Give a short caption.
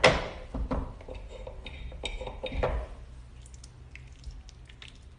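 Plastic tube of lotion handled and squeezed.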